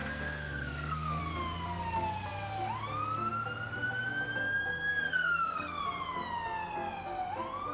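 Wailing ambulance siren: one tone that falls slowly for about two and a half seconds, then sweeps quickly back up and climbs again, twice over.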